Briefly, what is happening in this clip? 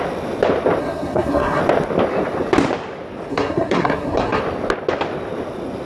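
Neighbourhood New Year's fireworks: a dense, continuous barrage of bangs, pops and crackles from many rockets and firecrackers going off at once.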